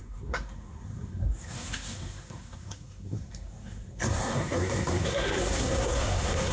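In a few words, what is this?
truck engine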